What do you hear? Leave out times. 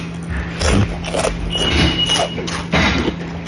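Someone chewing Flamin' Hot Funyuns, crunchy onion-flavoured corn snack rings, with scattered irregular crisp crunches over a steady low hum.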